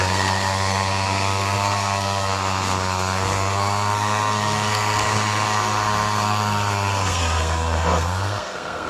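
A small engine running steadily at one speed, then dropping in level with its pitch sliding down about eight and a half seconds in.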